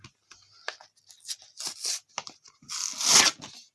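Action figure packaging being opened by hand: short crinkles and clicks of the plastic blister and card, then a longer, louder tearing sound about three seconds in.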